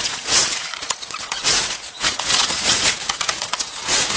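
Ice cubes pouring out of torn plastic bags and clattering into hard plastic bins, with the bags crinkling: a quick, uneven run of clicks and rustles.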